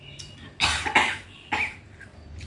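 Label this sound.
cough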